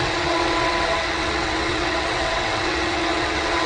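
CNC router running, its spindle turning a 30-degree engraving bit as it finishes cutting script lettering: a steady whine over an even rushing noise.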